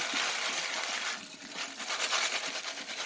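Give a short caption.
Tap water pouring onto a pile of moly-coated jacketed bullets in a plastic colander in a sink, rinsing off the moly water, with the bullets clinking as they shift.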